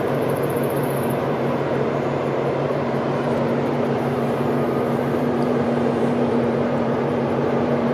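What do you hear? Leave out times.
Steady low drone of a passing container ship's engines, with a regular throbbing pulse under it.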